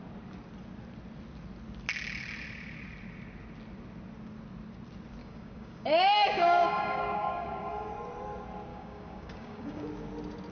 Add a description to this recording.
local kids join me as I record the echoes of the concrete space under the Krieau U-Bahn station